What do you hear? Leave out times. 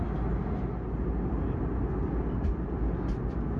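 Steady cabin noise of an Airbus A321neo in cruise: a continuous deep rush of engine and airflow heard from a window seat.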